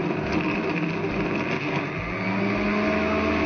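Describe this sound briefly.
Electric blender grinding raw chicken fillet.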